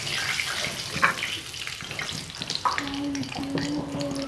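Hot cooking oil sizzling in a frying pan, with scattered crackles and pops.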